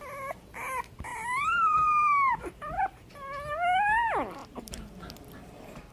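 A 24-day-old Boston Terrier puppy howling: two short high yips, then a long arched howl about a second in, a brief yip, and a second howl that climbs in pitch and falls away sharply just after four seconds.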